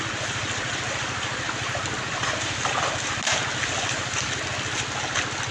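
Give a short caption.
Shallow water running steadily over a concrete spillway apron.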